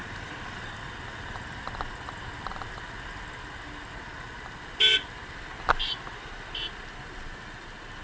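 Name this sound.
motorcycle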